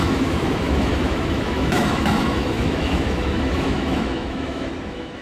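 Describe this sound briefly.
Electric train running past at close range.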